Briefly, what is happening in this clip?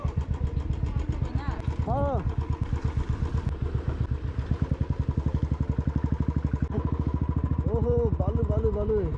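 Motorcycle engine running under way, a steady rapid thumping pulse as it rides along a rough dirt track.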